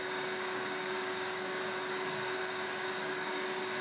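Small vacuum cleaner running steadily, a rush of air with a constant low hum and high whine, its nozzle held at a painting's surface to suck up the dust brushed off it during surface cleaning.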